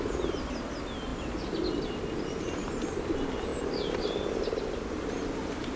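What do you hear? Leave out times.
Frogs croaking in a chorus, with repeated pulsing croaks and songbirds chirping and trilling over them.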